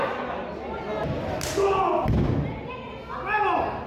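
A wrestler's body hitting the ring canvas: a sharp smack followed by a heavy thud about two seconds in, with spectators shouting.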